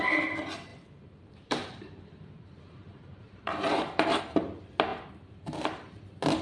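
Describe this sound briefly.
Kitchen knife chopping red onion on a plastic cutting board.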